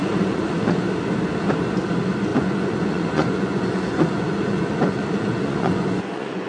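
Steady rumble inside a car's cabin during hurricane rain and wind: the car running, with rain on the body and windshield, and faint regular ticks a little more often than once a second. Near the end the sound drops and the low rumble falls away.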